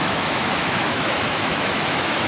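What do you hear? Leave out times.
Mountain creek whitewater cascading through a rocky gorge: a loud, steady rush of falling and churning water.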